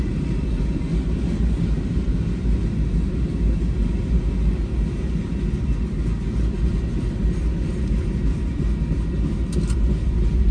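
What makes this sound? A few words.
freight train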